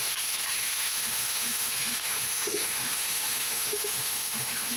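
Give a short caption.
Choy sum stir-frying in hot oil in a wok: a steady sizzle, with a few light scrapes and taps of the spatula turning the greens. The sizzle slowly dies down.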